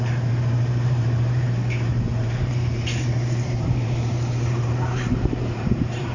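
Steady low hum from a floor-standing air conditioner, with a few faint clicks and scrapes of a plastic spoon stirring shaved ice in a metal bowl.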